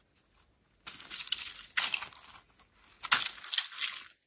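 A squishy mesh-netted stress ball squeezed and kneaded by hand. There are two spells of squeezing and rubbing noise, the first about a second in and the second about three seconds in.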